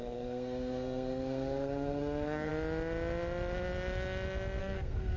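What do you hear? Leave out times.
Motorcycle engine heard from the rider's seat, its revs climbing and falling again and again as it pulls through the bends, with sharp drops between the long climbs. A steady low rumble of wind and road runs underneath.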